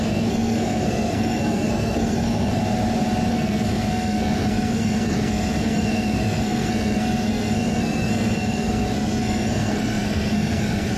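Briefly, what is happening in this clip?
Detroit Diesel 6V92 two-stroke V6 diesel engine running steadily at an even speed, heard up close in the engine bay, with a steady high whine over the deep engine note.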